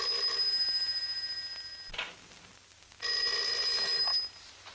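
A rotary desk telephone's bell ringing: one ring dies away, the lamp switch clicks about two seconds in, then the bell rings again for about a second.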